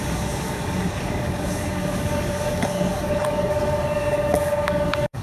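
Steady hum and whine of distant earth-moving machinery running, with a sharp click near the end, after which the sound briefly drops out.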